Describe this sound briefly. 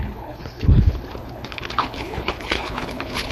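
Scissors snipping and cellophane wrap crinkling and tearing as a cardboard trading-card blaster box is unwrapped and opened, with scattered handling clicks and knocks and stretches of rustling.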